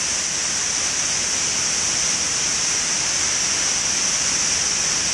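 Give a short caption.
Steady rush of air over a wing-mounted camera on a Van's RV-10 in flight, with the low drone of the engine and propeller underneath.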